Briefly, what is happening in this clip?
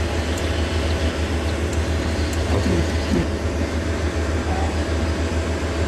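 A steady low hum.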